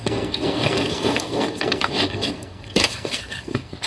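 Irregular knocks and scrapes of concrete and rubble as a tomb niche is broken open to widen its opening, with one sharp knock about three seconds in.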